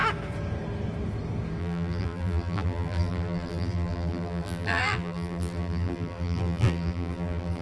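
Macaw giving short, harsh squawks, one right at the start and another about five seconds in, over a steady low background rumble. A single sharp click comes about seven seconds in.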